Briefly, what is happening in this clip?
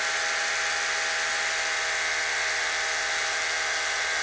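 A 650-watt electric drill running free at steady full speed with a loud, even whine.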